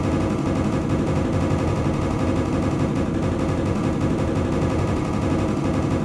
Sound effects > Other
gun shot rapid fire
A rapid shot for a gun.